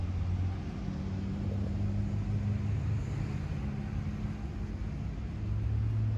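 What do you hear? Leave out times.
Steady low rumble of motor vehicles.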